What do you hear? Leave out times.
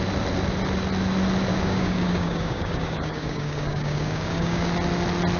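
Radio-controlled model airplane's motor and propeller heard from on board in flight: a steady drone with wind rush on the microphone.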